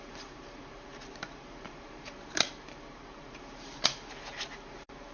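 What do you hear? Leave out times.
Trading cards being sorted and handled: scattered light clicks and taps of card stock.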